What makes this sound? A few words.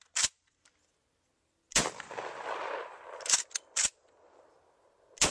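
shotgun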